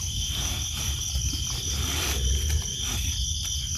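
Crickets chirping in a steady, high-pitched trill, with a low rumble underneath.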